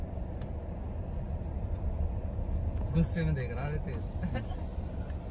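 Car rolling slowly, heard from inside the cabin: a steady low rumble of engine and tyres. A voice calls out briefly about three seconds in.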